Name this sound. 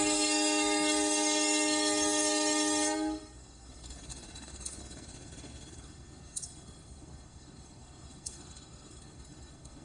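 locomotive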